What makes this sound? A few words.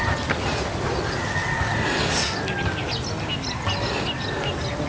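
bird ambience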